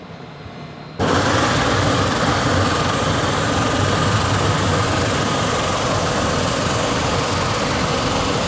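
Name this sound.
floor buffer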